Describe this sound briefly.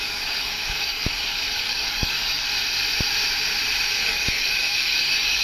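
Robot-mounted fiber laser head cutting a metal tube: a steady hiss of assist gas blowing through the cutting nozzle.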